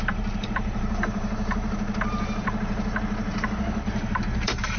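Semi truck's diesel engine running steadily at low speed while reversing, heard from inside the cab. A faint regular ticking about twice a second runs over it, and a single sharp click comes near the end.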